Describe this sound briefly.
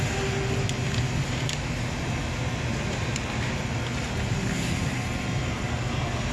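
Steady low rumble of a supermarket's background noise.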